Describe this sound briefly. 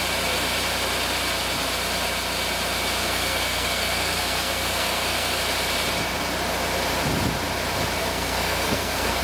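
Grain auger running steadily, the drone of its driving engine with a high steady whine, as grain feeds from the hopper into the auger intake.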